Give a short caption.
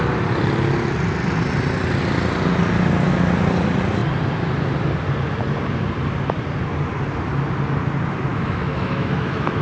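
Road traffic with motorcycles and cars driving past over a steady engine hum.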